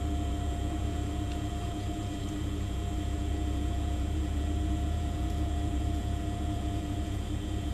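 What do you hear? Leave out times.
Electric sewing machine running, stitching fabric steadily.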